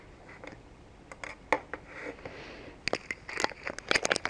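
Quick clicks and taps of a computer keyboard and mouse, a short cluster about one and a half seconds in and a denser run from about three seconds in.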